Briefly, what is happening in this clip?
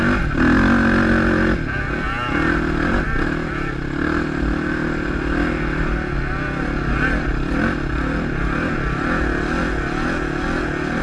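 Sport ATV engine running and revving up and down as the quad is ridden, heard from a helmet-mounted camera.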